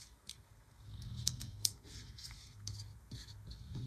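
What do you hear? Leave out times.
Paper and sticker handling at a desk: soft rustles and small scattered clicks and ticks as planner stickers are pulled up and pressed down, over a faint low hum.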